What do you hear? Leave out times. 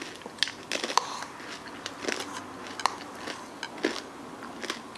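Chewing a mouthful of ice cream with crunchy cookie toppings.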